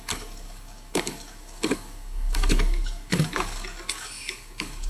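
Computer keyboard keys being typed: a handful of separate sharp keystrokes, some in quick pairs, as a folder name is entered.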